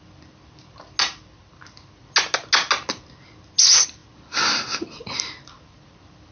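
Sharp clicks: one on its own, then a quick run of about five, followed by a loud short hiss and a softer hissy stretch.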